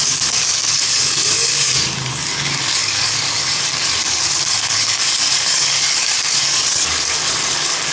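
Cubes of boneless chicken sizzling in hot oil with garlic in a wok as they are stirred with a silicone spatula. The sizzle is louder for the first two seconds, then settles to a steady, softer hiss.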